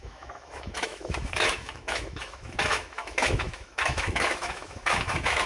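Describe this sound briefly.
Roller skates moving over brick paving: an irregular string of sharp clicks and knocks from the wheels and skates striking the bricks.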